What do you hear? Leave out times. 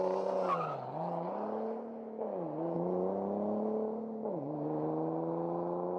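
Straight-piped 3.0 TDI V6 diesel exhaust as the car pulls away and accelerates through the gears. The pitch climbs in each gear and drops sharply at four upshifts.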